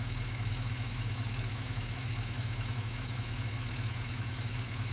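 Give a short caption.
Truck engine idling steadily, warmed up to operating temperature, with an even low hum.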